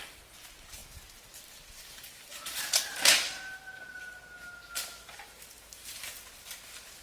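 A few sharp knocks, the loudest about three and a half seconds in, and a long whistled bird call of about two seconds that falls slightly in pitch.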